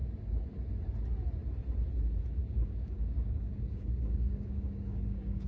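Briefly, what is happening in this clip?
Airliner cabin noise during the landing roll: a steady low rumble from the wheels and engines on the runway.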